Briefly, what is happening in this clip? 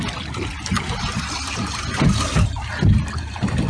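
Sea water lapping and sloshing against a boat's hull, in irregular low slaps over a steady wash.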